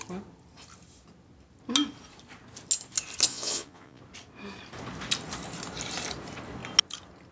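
Someone eating with a metal spoon: a few scattered clinks and taps of the spoon and soft chewing.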